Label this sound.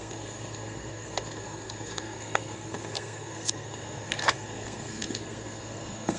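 metal parts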